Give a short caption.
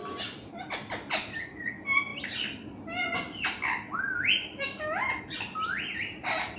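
Rose-ringed parakeet calling: a rapid string of chirps, short harsh squawks and rising whistled notes.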